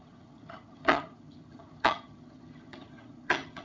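Tableware being handled on a table: a handful of sharp knocks and clinks, about one a second, with three quick ones close together near the end.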